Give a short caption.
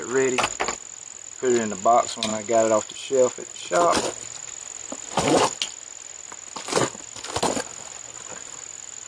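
Cardboard box and paper being handled: scattered knocks and scrapes.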